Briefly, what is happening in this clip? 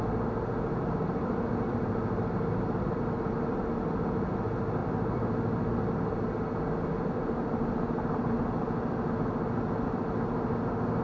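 Steady tyre and road noise from a car at highway speed, heard inside the cabin.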